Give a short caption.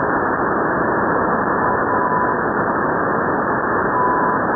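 Shortwave radio static hiss.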